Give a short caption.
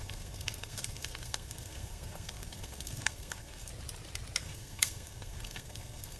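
Wood fire burning in a fireplace: a steady low rumble of flames with scattered crackles and sharp pops.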